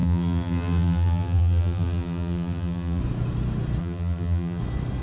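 A motor vehicle engine running nearby, a low steady rumble that is stronger over the first two seconds and then eases.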